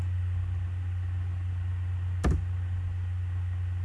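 Steady low electrical hum on the recording, with a single sharp click, typical of a mouse or keyboard click, about two and a half seconds in.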